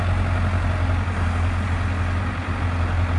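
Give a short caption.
Pettibone T884 telehandler's engine running steadily while its boom is lowered.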